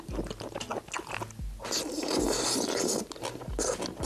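Close-miked eating of fried skewers in chili sauce: wet chewing with sharp mouth clicks. A bite into a tofu-skin skewer wrapped around coriander brings a louder, noisy stretch of about a second, roughly two seconds in.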